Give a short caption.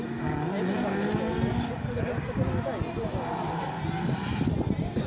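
Drift cars' engines revving up and down hard as they slide through the corners, with tyres squealing under the slide. Voices can be heard alongside.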